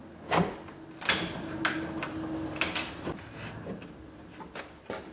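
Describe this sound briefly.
Rear car door's rubber window channel and glass being pulled and worked loose in the door frame: a series of knocks and clunks.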